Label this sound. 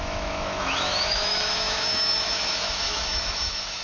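miter saw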